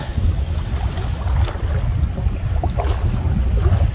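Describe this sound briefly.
Wind buffeting the microphone.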